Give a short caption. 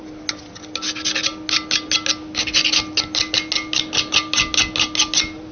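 Hand-sanding the cast-iron exhaust manifold's flange face with sandpaper.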